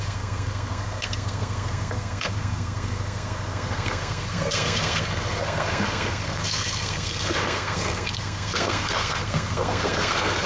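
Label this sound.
water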